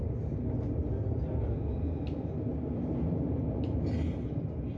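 Steady low rumble of a tram running along its rails, heard from inside the car, with a few faint clicks.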